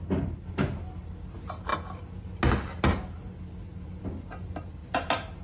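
A wooden spoon scooping cooked rice from a pot, with dishes and the spoon clinking and knocking against the pot: a string of sharp knocks, the loudest two pairs coming about two and a half seconds in and near the end.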